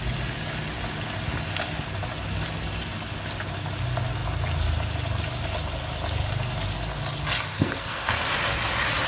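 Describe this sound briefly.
Marinated pork chops sizzling as they fry in hot oil in a nonstick wok.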